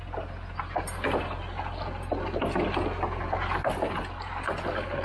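A bundle of freshly thinned young tree stems is dragged through brush and slash by a cable-logging winch. Branches and twigs scrape and snap in a run of irregular sharp cracks over a steady low hum.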